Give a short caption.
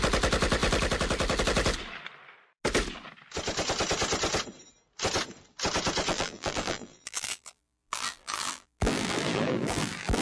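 Bursts of rapid automatic gunfire.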